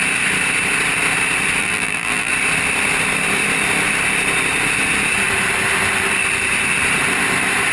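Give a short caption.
Sport motorcycles running at highway speed, heard from a rider's helmet camera: a steady rush of wind over the microphone with the engines' drone shifting in pitch underneath.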